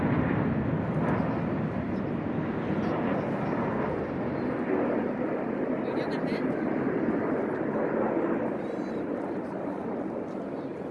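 Jet engines of the Frecce Tricolori's Aermacchi MB-339 formation flying past overhead: a loud, steady rushing roar that eases a little near the end.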